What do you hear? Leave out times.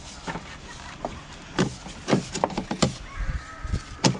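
Hands pulling and shifting the plastic cooling-fan shroud and hoses in a van's engine bay: irregular clicks, knocks and creaking scrapes of hard plastic parts.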